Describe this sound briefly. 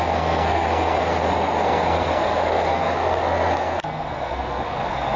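Vehicles driving through deep floodwater on a road: a loud, steady rush of churning, splashing water with traffic noise.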